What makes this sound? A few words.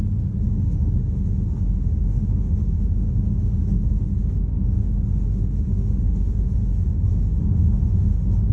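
rain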